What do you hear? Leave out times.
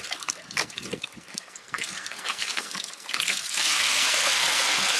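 Irregular splashes and knocks as live fish are handled in a plastic crate of seawater.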